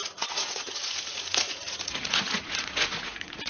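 Plastic postal mailer bag crinkling and rustling as it is pulled open by hand, with many small crackles and a louder stretch of rustling near the end.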